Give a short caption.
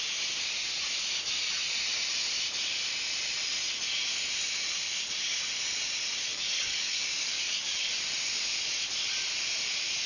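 Rotary glass-bottle filling and capping monoblock running, giving off a loud, steady hiss with faint ticks now and then.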